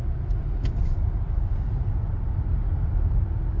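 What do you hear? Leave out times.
Steady low rumble of a moving car's road and engine noise, heard inside the cabin.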